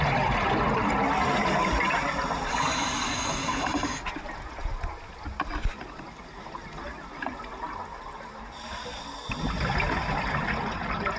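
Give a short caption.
Scuba diver breathing through a regulator, picked up underwater.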